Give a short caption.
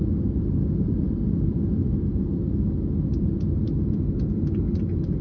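Boeing 737 jet engines in reverse thrust during the landing rollout on a wet runway, heard from inside the cabin as a loud, steady low rumble.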